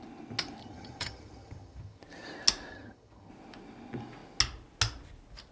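Casino chips clicking as they are set down and stacked on a craps table layout while place bets go up across the numbers. It is a handful of sharp, separate clicks spread over several seconds, the loudest near the middle.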